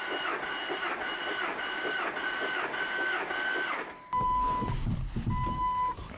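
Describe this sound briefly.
A Jeep's six-cylinder engine cranked over on the starter with the throttle floored for a compression test.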